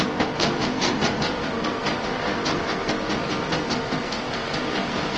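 Bare hands squeezing and kneading moist mashed potato (aloo chokha) into a ball: faint, quick sticky squelching clicks, about four to five a second, over a low steady hum.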